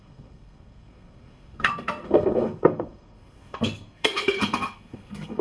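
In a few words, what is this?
clattering objects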